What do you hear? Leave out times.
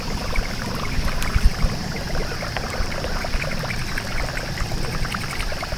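Water splashing and trickling, with many small quick clicks over a steady low rumble.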